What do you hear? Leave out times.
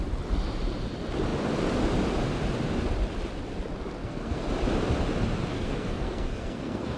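Sea waves washing against a rocky shoreline, swelling and fading in several long surges.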